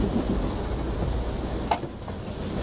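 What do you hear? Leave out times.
Passenger train rolling along, heard from inside the car as a steady low rumble.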